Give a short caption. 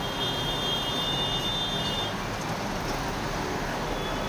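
Steady background noise of road traffic, with a few faint high-pitched tones coming and going.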